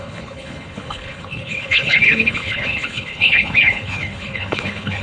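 Small birds chirping in short bursts, twice, about two seconds in and again near four seconds, with a single sharp click shortly before the end.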